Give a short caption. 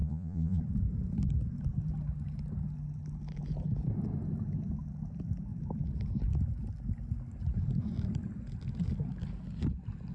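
Underwater sound picked up by a submerged phone: a muffled, continuous low rumble with scattered clicks and knocks and a steady low hum. It starts with a splash as the phone goes under.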